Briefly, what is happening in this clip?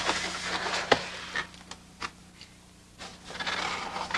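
Rustling and scraping in three short spells, with a few sharp clicks.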